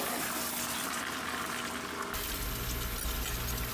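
Goat meat and spice paste cooking in a pot over a gas flame: a faint steady sizzle over the burner's low rumble, with a few light scrapes of a spatula mixing the meat in the second half.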